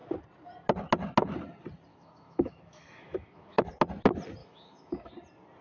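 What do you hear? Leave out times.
Small hammer tapping the plastic handle of a screwdriver used as a chisel, driving its blade into a hard surface: sharp taps in quick clusters of several strikes with short pauses between.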